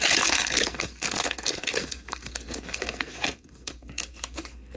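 Plastic wrapper of a 2023 Prizm football value pack crinkling and tearing as it is ripped open, dense for about two seconds, then thinning to scattered faint crackles as the card stack is pulled out.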